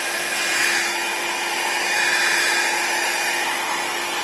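Revlon 500-watt styling-brush hair dryer running steadily, blowing alcohol ink across plastic: a continuous rush of air with a faint steady whine.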